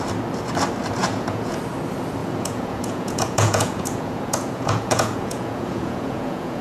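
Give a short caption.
Irregular small clicks and taps of a screwdriver backing screws out of a Dell Inspiron 3576 laptop's plastic bottom cover, coming in scattered clusters with quieter gaps between.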